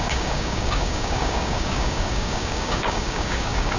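Steady hiss from the narration's recording, with two faint clicks, about a third of a second in and again near three seconds.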